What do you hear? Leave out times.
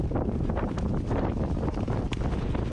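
Heavy wind buffeting the microphone of a camera riding on a galloping racing pony, with irregular thuds of hooves on turf mixed in.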